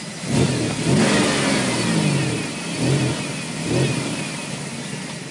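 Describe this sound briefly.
2000 Chevrolet Monte Carlo SS's 3.8-litre V6 heard through a 28-inch Thrush glasspack fitted in place of the resonator, as the car pulls away. The exhaust note rises in pitch in several short surges.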